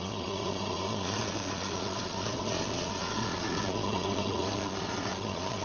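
Polishing motor spinning a bristle brush wheel, with a steady hum, while a silver-and-gold mokume gane ring is held against the wheel and scrubbed. The rasping scrub starts about a second in and comes and goes.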